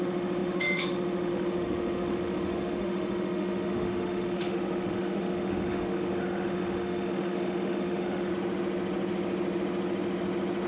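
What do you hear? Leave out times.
Diesel locomotive engine idling with a steady low hum.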